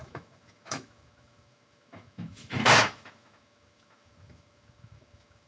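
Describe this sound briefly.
Plastic building bricks being handled and pressed together on a table.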